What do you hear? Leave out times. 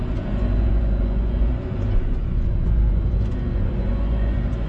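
John Deere 5100M tractor's diesel engine running steadily, with a few sharp clicks over it.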